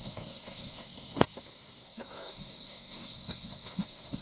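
Steady high-pitched chirring of insects that fades out for a moment about one and a half seconds in, then resumes. Scattered light clicks throughout, with one sharp knock about 1.2 seconds in standing out as the loudest sound.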